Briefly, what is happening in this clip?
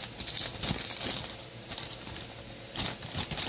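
Paper grocery bag crinkling and rustling in irregular bursts as a cat paws at it and a hand moves it.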